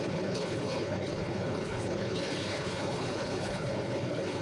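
Steady low rumbling hum of a household appliance running, even in level throughout.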